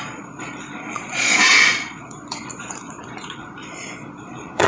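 Milk poured into a steel kadai of cooking semolina, with a brief hiss about one and a half seconds in. Near the end a steel spatula clacks sharply against the pan, the loudest sound.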